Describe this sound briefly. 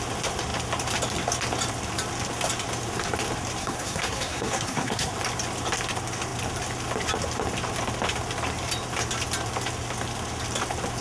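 Hail falling: a steady hiss with scattered, irregular sharp ticks of hailstones striking the ground and patio furniture.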